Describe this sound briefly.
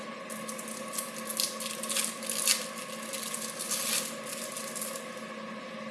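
Plastic wrappers of cheese slices crinkling as they are peeled off by gloved hands, in a few short rustles, over a steady hum.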